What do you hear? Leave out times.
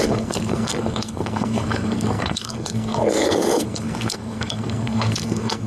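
Mouth sounds of someone eating braised pork belly with rice and glass noodles: steady chewing with many small wet clicks and smacks, and a few louder ones spaced through the stretch.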